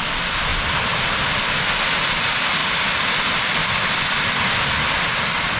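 Sea surf washing on a sandy shore, a steady rushing noise that swells a little mid-way, with wind rumbling on the microphone.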